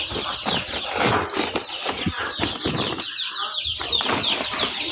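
Young chickens in a cage peeping without a break: many high, short, falling peeps overlapping, with scattered knocks and rustling of handling.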